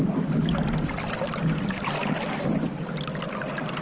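Small waves lapping against a boat's hull, with wind on the microphone and a few light knocks scattered through.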